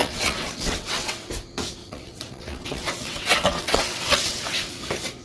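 A small knife slicing along packing tape on a cardboard box, with irregular scraping, rustling and small clicks of the cardboard as the tape gives and the flaps are worked open.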